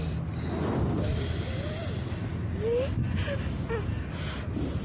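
Breath puffing close to the microphone as a person blows through a plastic bubble-wand toy, with a few brief faint child voice sounds.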